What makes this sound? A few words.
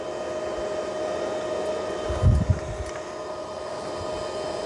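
welding arc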